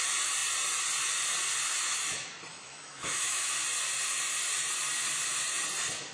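Compressed air hissing in two long blasts of about three seconds each, with a short break between them. Each blast starts and stops sharply.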